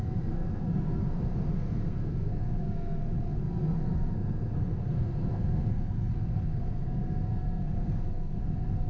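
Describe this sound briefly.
Caterpillar 973C track loader's diesel engine running under load, heard from inside the cab.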